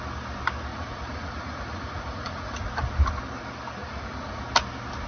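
A few light clicks and taps of chainsaw parts being handled during hand teardown of a Husqvarna 562XP Mark II, the sharpest near the end, over a steady background hiss.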